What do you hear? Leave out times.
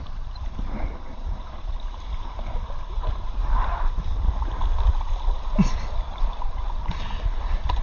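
Shallow brook water rippling and gurgling around a drifting inflatable kayak, over a steady low rumble, with a few sharp clicks.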